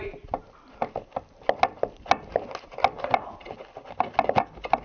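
Electrical cable being pushed up inside a wall cavity, tapping and scraping against the wooden framing in a quick, irregular run of clicks and knocks.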